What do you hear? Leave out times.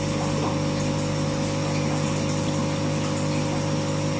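Aquarium aerator running: a steady hum from the air pump, with air bubbles bubbling up through the tank water.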